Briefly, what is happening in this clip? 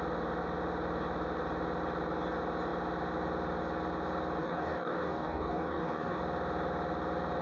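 Single-engine light aircraft in cruise: the piston engine and propeller make a steady drone, heard from inside the cabin.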